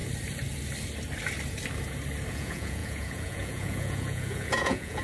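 Steady low motor hum, with a short clatter of dishes near the end.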